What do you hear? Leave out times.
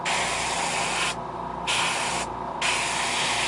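Airbrush spraying paint onto a fishing lure.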